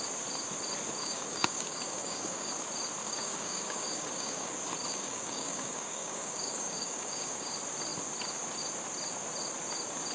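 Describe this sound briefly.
Steady high-pitched drone of insects.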